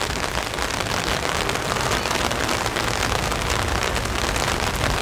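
Steady rain, a dense patter of many small drops striking close to the microphone.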